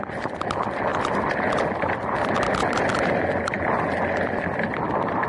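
Wind and heavy rain battering a 360 camera, with drops striking its housing in a rapid, irregular patter of sharp clicks over a steady rush.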